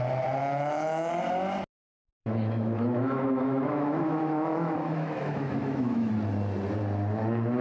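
Citroën C2 rally car's engine accelerating past with a rising note, cut off by a brief silence about one and a half seconds in. A second rally car's engine then comes in, revving up, easing off past the middle, and revving up again as the car passes near the end.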